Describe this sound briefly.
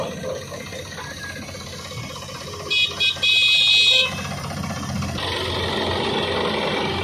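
Tractor diesel engines running.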